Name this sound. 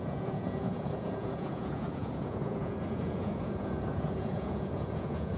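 freight train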